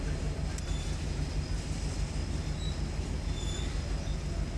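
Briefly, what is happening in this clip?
Passenger train running over the rails, heard from an open coach door: a steady rumble of wheels on track.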